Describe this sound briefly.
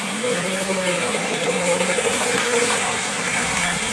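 Engine of a karakat, a low-pressure-tyre all-terrain vehicle, running under way, its pitch rising and falling as the revs change.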